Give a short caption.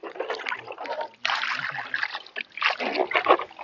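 Water poured from a pot into a steel bowl of raw mutton pieces, with hands sloshing and rubbing the meat to wash it.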